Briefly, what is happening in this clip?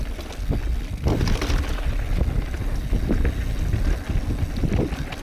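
Evil The Following mountain bike ridden over rocky desert singletrack, heard from a camera on the bike: a steady rumble from the tyres and a clatter of chain and frame over rock, with wind on the microphone.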